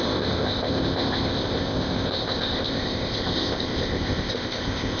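ATV engine idling with an even throb, with the last boxcars of a freight train rolling past more faintly.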